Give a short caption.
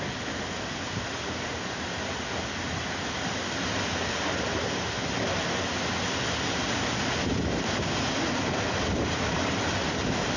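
Torrential thunderstorm rain and wind gusts.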